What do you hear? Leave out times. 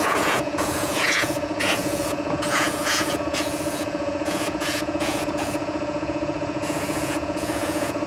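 Homemade air compressor running with a steady hum.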